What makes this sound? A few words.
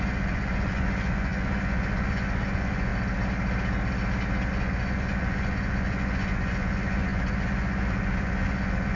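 boat engine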